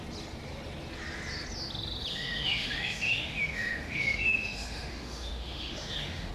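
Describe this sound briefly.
Songbirds singing in short bouts of quick chirping phrases over a steady low background hum.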